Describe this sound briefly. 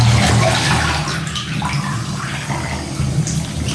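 Water sloshing and splashing in a filled bathtub as a foot treads on shoes soaking in it, in uneven surges.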